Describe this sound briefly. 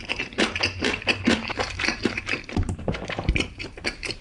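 Close-miked eating sounds: a person chewing spicy rice cakes, ramen noodles and kimbap, with many small wet, crunchy clicks of mouth and food.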